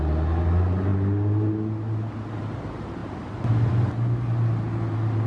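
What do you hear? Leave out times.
Nissan GT-R R35 twin-turbo V6 engines as the cars pull away one after another.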